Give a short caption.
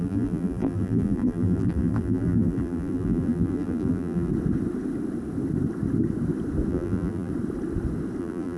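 Low, rumbling wind noise buffeting the microphone over the steady rush of river rapids, with a few brief knocks.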